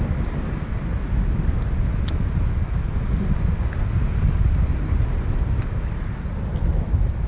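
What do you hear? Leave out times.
Wind rushing over a camera microphone during a tandem paraglider flight: a steady, deep buffeting rumble.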